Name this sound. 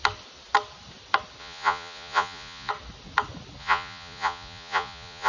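hatchet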